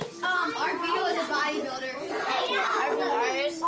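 Several children's voices talking and calling out over one another, with no single clear word.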